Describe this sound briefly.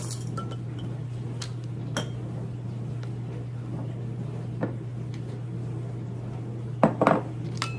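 Dry navy beans being scooped with a measuring cup from a metal colander and poured through a plastic funnel into glass pint jars.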